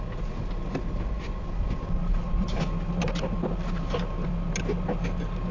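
Scattered light clicks and knocks of a wooden shipping crate being handled and worked on with a hand tool, over a steady faint hum.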